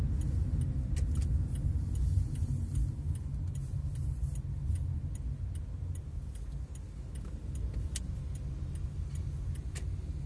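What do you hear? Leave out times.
Road noise inside a moving car's cabin.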